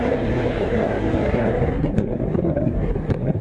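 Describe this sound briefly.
Steady wind rushing over the microphone of a moving motorcycle, a Yamaha MT-15, with its engine low underneath.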